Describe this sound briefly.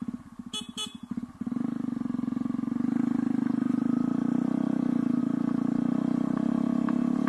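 Motorcycle engine pulling up a steep climb under steady load, growing louder.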